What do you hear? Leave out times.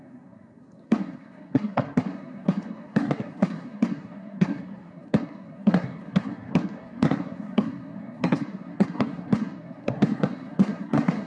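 Aerial fireworks shells bursting.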